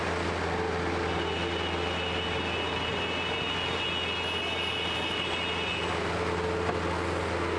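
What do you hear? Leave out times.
A heavy construction machine's engine running steadily with a whine.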